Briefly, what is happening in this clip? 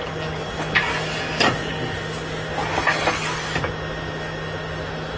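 Wood lathe running with a carbide turning tool cutting away the front of a small bowl.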